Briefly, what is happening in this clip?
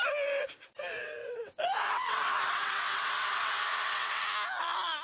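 Shiba Inu screaming while held for a nail trim: a quick string of shrill yelps, two short cries.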